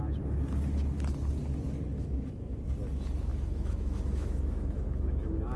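A heavy lorry's diesel engine runs on the road, heard inside the cab as a deep steady rumble that dips briefly a little past halfway.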